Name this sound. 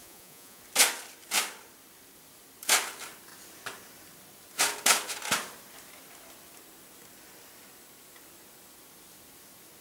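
soil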